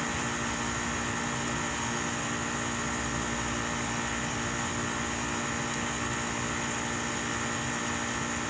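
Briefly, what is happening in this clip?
A steady electrical hum with hiss that does not change.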